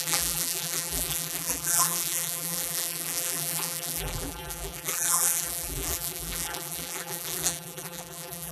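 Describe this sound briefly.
Onion-tomato masala sizzling in hot oil in a metal kadai while a metal spatula stirs and scrapes through it, with a few sharper scrapes against the pan.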